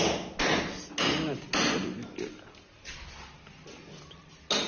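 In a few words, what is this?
marble cutter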